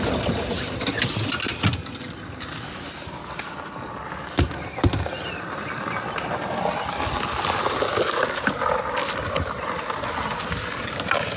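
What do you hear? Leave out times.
Golf cart running along, picked up by a phone held against clothing, with fabric rubbing on the microphone.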